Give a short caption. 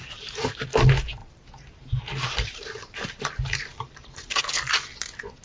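Knife scraping and working a sea bass during cleaning, in short raspy strokes with a dull knock under each.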